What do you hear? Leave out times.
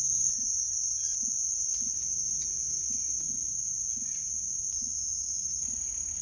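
A steady, high-pitched insect chorus that does not let up, with a few faint bird chirps scattered through.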